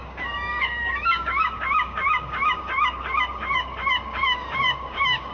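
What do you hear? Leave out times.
Gull calling.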